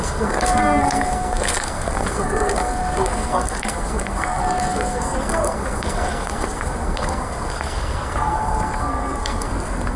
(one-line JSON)
{"description": "Loreta has one of the best known carillion bells in Prague. At 7pm though it takes a rest and merely strikes the hour.", "latitude": "50.09", "longitude": "14.39", "altitude": "278", "timezone": "Europe/Berlin"}